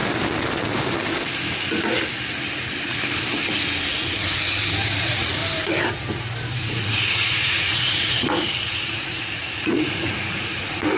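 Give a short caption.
Diced pork sizzling in hot oil in a metal pan, just added to the oil.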